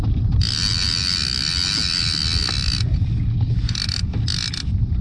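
Fishing reel's drag buzzing as line is pulled off by hand to test the drag tension: one long pull of about two and a half seconds, then two short ones near the end. A low rumble runs underneath.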